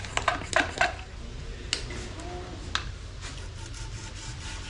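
Sharp clinks and knocks of metal tools and parts being handled on a workbench. Several come close together in the first second, then single ones about a second apart, over a steady low hum.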